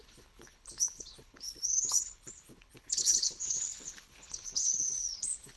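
Band of South American coatis foraging in leaf litter: a steady patter of scratching and rustling, with high-pitched chirping squeals starting about half a second in and coming thickest just past the middle.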